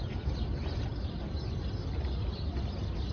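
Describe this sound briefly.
Small birds chirping in short, scattered calls over a steady low hum of city traffic.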